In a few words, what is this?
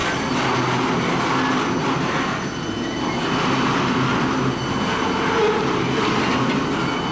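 freight train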